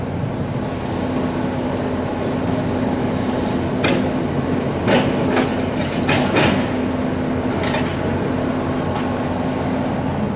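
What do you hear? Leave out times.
Excavator's diesel engine running steadily while it works demolition rubble, with sharp clanks and knocks of concrete and metal debris every so often.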